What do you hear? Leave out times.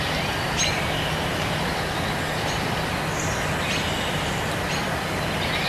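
Several wild songbirds chirping and singing at once, short calls and trills scattered over steady outdoor background noise with a low hum.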